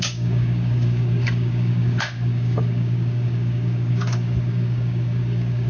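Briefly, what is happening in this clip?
A microwave oven runs with a steady hum. Over it come a few sharp clicks and taps from a metal Spam can as it is tipped and shaken over a wooden cutting board to turn the loaf out.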